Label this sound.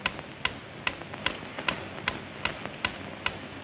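clock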